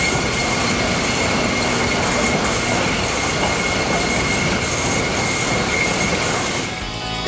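Sawmill planer and its chain-conveyor infeed running: a loud, dense clatter and rumble of machinery and moving lumber, with a steady high whine.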